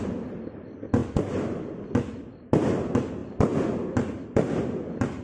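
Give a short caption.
A 134-shot firework cake firing shot after shot.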